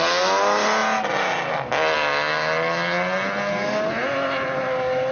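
Drift car engine revving hard through a slide, with tyre noise from the sliding tyres. The revs climb, drop sharply about one and a half seconds in, then climb again and hold steady near the end.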